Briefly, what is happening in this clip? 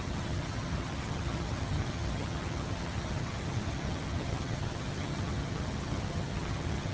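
Waterfall rushing: a steady, even roar of falling water with no breaks.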